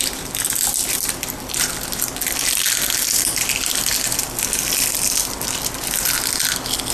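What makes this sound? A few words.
seaweed crunching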